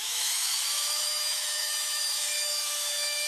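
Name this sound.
power tool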